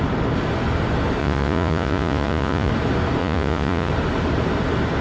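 Steady cabin noise inside a 1998 Lexus GS300: the inline-six engine idling with a low even hum under the hiss of the air-conditioning blower.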